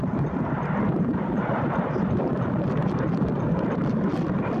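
Steady rumbling noise of jet airliner engines, with wind buffeting the microphone.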